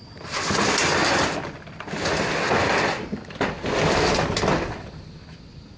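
Corrugated metal roofing sheet being dragged across the roof in three scraping pulls, with a few sharp knocks as it moves.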